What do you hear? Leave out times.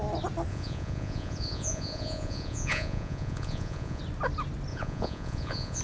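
Domestic hens clucking softly as they forage, with a few low, short clucks and scattered brief high chirps.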